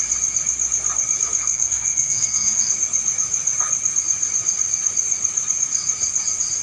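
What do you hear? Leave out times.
Night insects chirping: a steady, fast-pulsing high trill.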